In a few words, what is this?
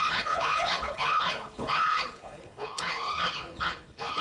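goose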